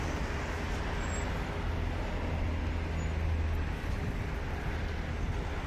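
Road traffic noise from cars passing on a multi-lane highway: a steady hiss of tyres and engines, with a low rumble that swells about two and a half to three and a half seconds in and then eases.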